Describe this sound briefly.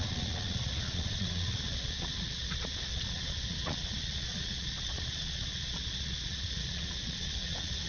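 Steady high-pitched insect drone.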